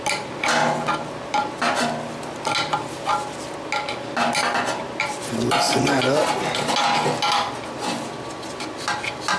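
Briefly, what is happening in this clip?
Irregular metallic clanks, taps and clinks, some briefly ringing, from the sheet-metal blower housing and squirrel-cage wheel of a Goodman air handler being handled while a replacement blower motor is fitted.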